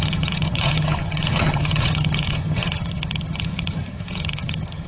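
Pickup truck moving slowly on a rough dirt road: a steady low engine and road rumble with small knocks and rattles from the body. It gets quieter near the end.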